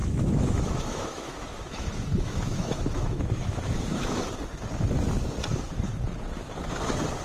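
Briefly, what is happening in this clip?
Wind rushing over the microphone of a skier's action camera on a fast downhill run, with the hiss of skis on snow.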